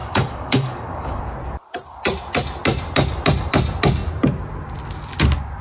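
Hammering: a run of sharp strikes, a few at first and then about three a second, as the outer fiberglass skin of a rotted boat transom is knocked loose. A faint low hum runs underneath.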